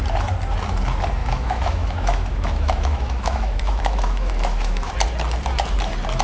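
Horses' hooves clip-clopping on a paved street, many irregular hoof strikes from several horses walking past, over a steady low rumble.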